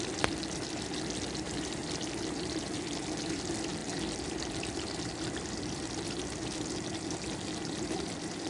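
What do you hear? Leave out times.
Thick tomato-and-cream curry sauce simmering in a pan, a soft steady bubbling and sizzling with small pops.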